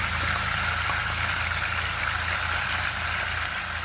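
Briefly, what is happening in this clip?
Beef tikka patties frying in oil on a large iron griddle, sizzling steadily over a steady low hum.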